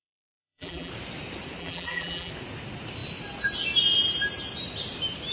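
Forest ambience: several birds chirping and whistling over a steady hiss, starting abruptly about half a second in.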